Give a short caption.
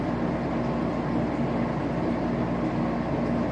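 Aquarium pump running, a steady mechanical hum with a constant low tone that does not change.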